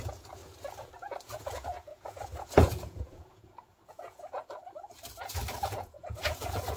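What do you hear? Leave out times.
Guinea pigs moving about in wood-shaving bedding, a steady rustle with many small clicks, mixed with their soft warbling vocalizations.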